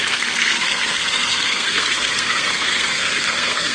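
Steady trickling and splashing of koi-pond water kept moving by its pumps, with the surface stirred by koi crowding a hand. There is one brief louder sound right at the start.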